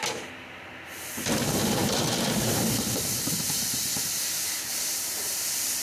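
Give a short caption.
Metal tools and bolts knock and clink on a steel workbench over a steady shop hum.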